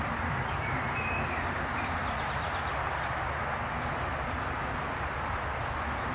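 PKP Energetyka PS-00.M overhead-line maintenance vehicle running past on the track, a steady engine rumble with rail noise. Birds call over it: a short call about half a second in, a quick run of chirps about four and a half seconds in and a thin high whistle about five and a half seconds in.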